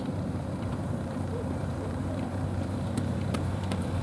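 Steady low hum of a running engine, with a few faint clicks about three seconds in.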